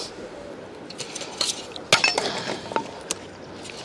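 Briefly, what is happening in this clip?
A knife scraping the scales off a trout on a wooden cutting board: a quick run of short scrapes.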